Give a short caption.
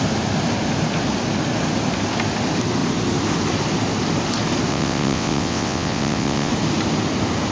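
Fast-flowing river water rushing steadily over rocks, with a few faint ticks.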